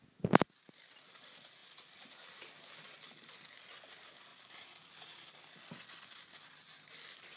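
A sharp knock less than half a second in, then a steady rustling hiss: a cat's fur brushing against the phone's microphone.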